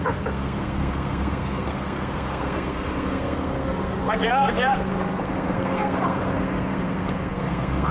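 Steady hum of road traffic and running car engines, with brief talking about four to five seconds in.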